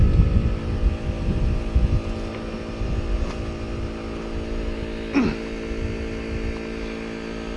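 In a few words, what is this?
motor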